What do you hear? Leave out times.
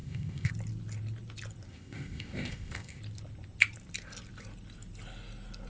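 A person chewing and biting a noodle-and-meat dish close to the microphone, with scattered clicks of a plastic fork against a paper plate.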